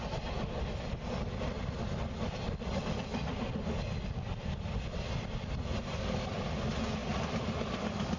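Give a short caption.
Freight train of loaded flatcars rolling past, a steady loud rumble of wheels on rails scattered with irregular clicks of the wheels over the rail joints.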